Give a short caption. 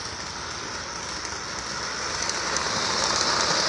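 Lionel 763 Hudson O-gauge toy steam locomotive and its passenger cars running on three-rail tubular track: a steady rushing hiss of wheels on rails and the electric motor.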